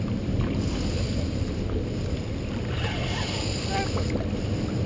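Steady rumble of wind on the microphone with small waves lapping against shoreline rocks.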